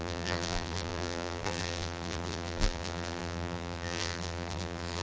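Two wooden boards scraping and pushing mustard seeds and sugar over the hot steel plate of a Feuerring grill, giving faint irregular scrapes and scattered sharp ticks as the sugar is lightly caramelized with the seeds.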